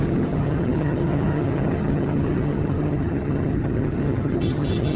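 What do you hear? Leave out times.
A motorcycle engine running steadily while riding along a road, its pitch stepping up and down a few times as the speed changes.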